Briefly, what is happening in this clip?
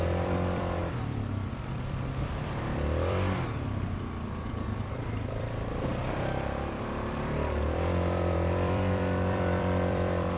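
ATV (quad) engine running under way, its pitch climbing and falling as the throttle opens and closes and holding steady through longer stretches at speed.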